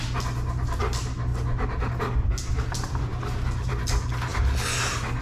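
A dog panting, a quick run of short hissy breaths, over a steady low hum.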